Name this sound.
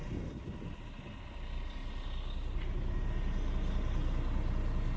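truck engine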